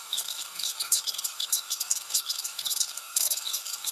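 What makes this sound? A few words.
expanding foam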